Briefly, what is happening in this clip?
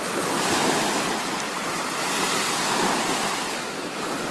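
Atlantic Ocean surf washing in.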